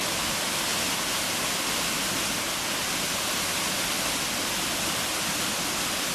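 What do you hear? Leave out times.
Small waterfall cascading over rock boulders into a pool: a steady, even rush of falling water.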